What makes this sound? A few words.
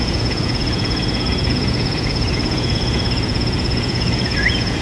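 insect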